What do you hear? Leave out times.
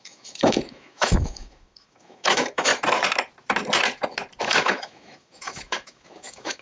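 Hands working on metal parts of a chainsaw: small clinks, rattles and scrapes of fittings, cable and a ratchet on a workbench, coming in irregular bunches with short silent pauses between.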